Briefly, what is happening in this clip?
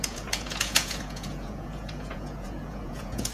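Light, scattered clicks and taps of a paper sewing pattern and drafting tools being handled on a table, over a faint steady hum.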